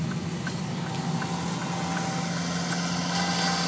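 Car engine heard from inside the cabin, running low and steady as the car waits at a junction. A faint regular ticking of the turn indicator comes through at about three clicks a second.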